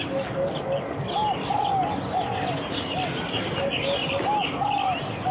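Doves cooing: repeated short, arched coo notes in phrases, with small birds chirping faintly behind them.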